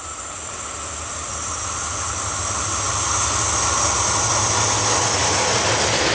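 SBB electric locomotive running light and approaching, growing steadily louder. A steady low hum sits under a rising hiss of wheels on rail, loudest near the end as it draws close.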